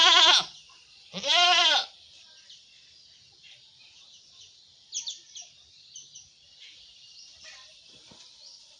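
Black goat bleating twice: a wavering bleat of about a second, then a shorter one about one and a half seconds in. After that only faint rustles and clicks.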